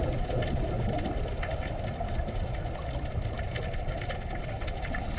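Underwater ambient noise: a steady low rumble with many scattered clicks and crackles.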